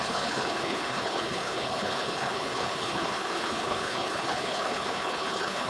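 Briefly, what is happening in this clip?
Vacuum motor of a CNC vacuum table running steadily with an even, blower-like hiss. Under it, the CNC router's motors slowly drive a fabric marker across the shirt.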